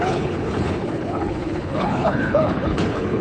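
Indistinct voices talking in snatches over a steady low rumbling noise.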